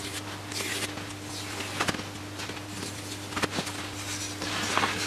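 Small block plane shaving the edge of a 3 mm thick balsa elevator in faint swishing strokes, cutting a single chamfer on its leading edge, followed by a couple of light clicks.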